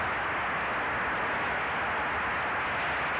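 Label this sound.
audience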